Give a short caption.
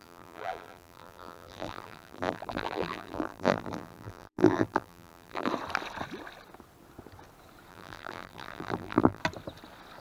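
Irregular splashing, scraping and rustling as a hooked pike is brought to a landing net beside an inflatable boat.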